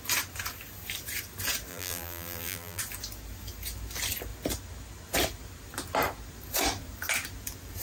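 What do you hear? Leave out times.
Slime being mixed.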